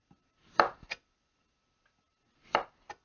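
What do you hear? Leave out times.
A kitchen knife cutting the waxed skin off a rutabaga and striking a wooden cutting board: about nine sharp chops, mostly in loose pairs, with short silent pauses between.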